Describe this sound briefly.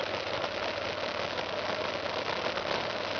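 Single-cylinder engine of a BMW F 650 GS Dakar motorcycle running steadily as it rides a rough dirt trail, with frequent short knocks and rattles from the bumpy ground.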